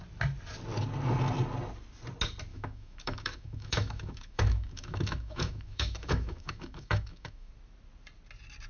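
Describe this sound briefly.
Rusty Fleischmann tinplate clockwork toy locomotive being handled, making irregular sharp metallic clicks and clinks as its winding key is fitted into the clockwork, which no longer runs.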